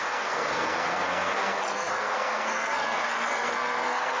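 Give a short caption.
City road traffic at an intersection.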